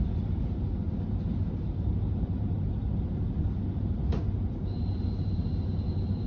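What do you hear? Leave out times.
Train running on the track, heard from inside the passenger car.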